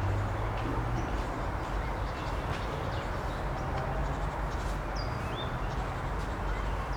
berlin: insulaner - the city, the country & me: in front of wilhelm-foerster-observatory
wind blows through trees, traffic noise in the distance
the city, the country & me: may 10, 2015